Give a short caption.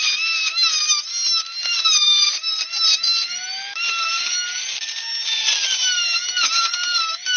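Handheld trim router running at high speed and cutting a circular groove through wooden strips on a pivoting circle-cutting jig. Its high whine keeps dipping and recovering in pitch as the bit bites into the wood.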